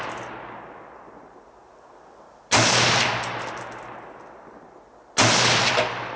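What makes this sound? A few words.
rifle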